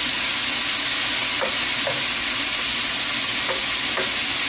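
Thinly shaved steak sizzling steadily in a frying pan over medium-high heat. It is being stirred with a spatula, which knocks against the pan four times.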